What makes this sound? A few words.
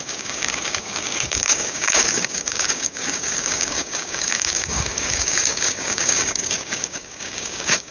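wrapping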